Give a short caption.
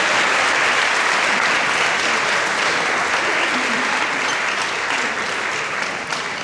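Audience applauding.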